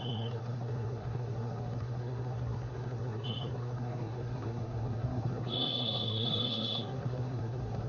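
TVS Apache RTR single-cylinder four-stroke engine idling steadily while its carburetor screw is being loosened to set the idle speed. A high whistling tone sounds for about a second, five and a half seconds in, with a short chirp shortly before it.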